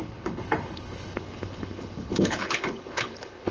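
Hydraulic floor jack being let down, lowering a lawn tractor onto its foam-filled rear tire: scattered light clicks and knocks, with one sharper knock about two and a half seconds in.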